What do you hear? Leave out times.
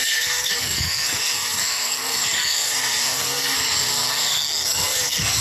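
Metalworking on steel posts.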